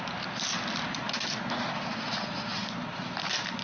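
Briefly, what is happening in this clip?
Rustling and crackling of camera packaging being handled.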